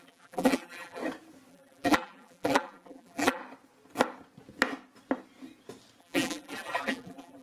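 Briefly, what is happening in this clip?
Large kitchen knife chopping a red onion on a wooden chopping board.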